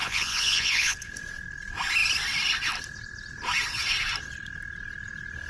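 Spinning reel cranked in three short bursts of about a second each while a hooked smallmouth bass pulls on the line.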